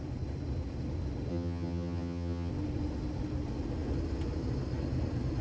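Combine harvester running steadily: a constant low engine and machinery drone.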